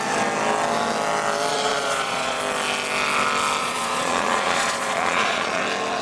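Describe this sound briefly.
Drag boat engines running hard as the boats race down the course.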